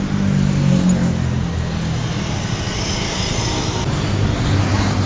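Street traffic: motor vehicle engines running, with a motorcycle passing close by a few seconds in.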